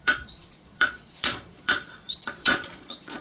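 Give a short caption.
Hand hammer striking a red-hot steel cone over the bick of an anvil, closing up the rolled plate into a frustum.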